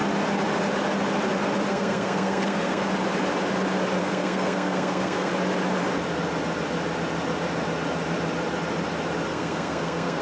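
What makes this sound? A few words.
truck engine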